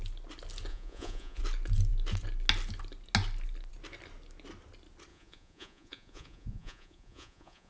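Close-up chewing of a mouthful of salad, rice and chicken, with irregular crunches of lettuce and cucumber, loudest between about one and a half and three and a half seconds in.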